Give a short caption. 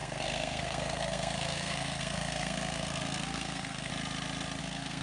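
KT196 go-kart's 196 cc single-cylinder four-stroke engine running steadily under load as the kart ploughs through shallow pond water, with water splashing. The engine gradually fades as the kart drives away.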